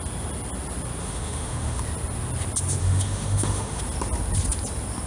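Tennis rally: a few sharp pops of rackets striking the ball and the ball bouncing on the hard court, bunched between about halfway and near the end, the first the loudest. A steady high-pitched whine runs underneath.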